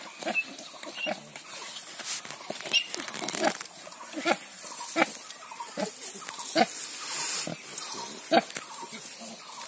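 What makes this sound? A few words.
pig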